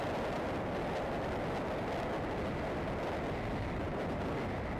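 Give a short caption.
Motorcycle riding steadily along a road: a loud, unbroken rush of wind on the microphone mixed with engine and road noise.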